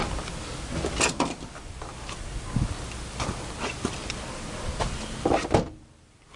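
Rubber floor mats being handled and set back into a truck's footwell: scattered knocks and thumps, one loud knock about a second in and a cluster of louder knocks near the end.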